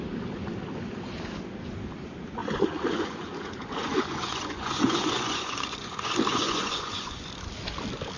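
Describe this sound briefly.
Strong wind gusting over the microphone, rising and falling.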